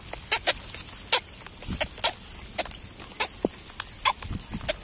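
Irregular sharp clicks and short squeaks, about three a second, as a freshly caught fish is handled and unhooked by hand.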